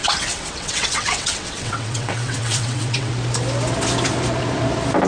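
Water splashing and dripping into a sink as hands splash water onto a face, in small irregular bursts. A steady low hum joins about one and a half seconds in, and there is a louder knock near the end.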